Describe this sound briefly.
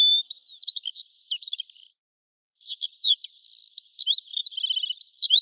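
Dense birdsong.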